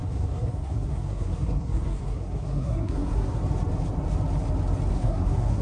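Steady low rumble inside the cab of a Jeep Wrangler JL cruising at highway speed on a wet road, from its engine and large off-road tires.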